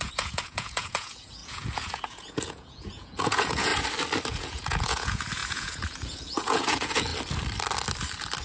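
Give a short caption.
Coarse granular bonsai soil rattling and crunching in a small plastic pot as the pot is handled and jostled, in dense runs of quick clicks with a few low knocks.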